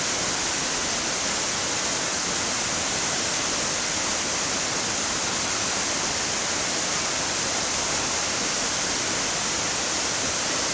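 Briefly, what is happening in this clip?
River rapids and a small waterfall rushing over rocks in heavy white water: a loud, steady roar of water.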